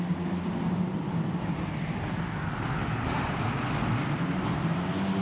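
Mitsubishi Lancer Evolution X rally car's turbocharged four-cylinder engine running hard as the car drifts, with a couple of sharp cracks about three and four and a half seconds in.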